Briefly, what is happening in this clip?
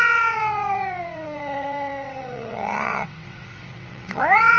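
Cat yowling in long drawn-out meows.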